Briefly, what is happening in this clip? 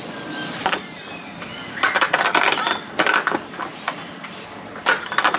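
Pliers and a socket tool clinking against steel bolts and nylon lock nuts as the nuts are tightened on the bolts set into a plastic recovery board. The sound is irregular sharp metallic clicks, some single and some in quick runs.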